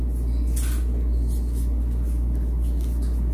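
Steady low hum, with a few faint soft rustles of a crochet hook drawing cotton twine through stitches.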